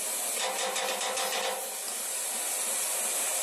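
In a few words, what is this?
hiss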